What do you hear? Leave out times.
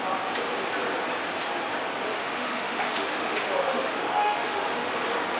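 Indistinct background voices over a steady noisy hum.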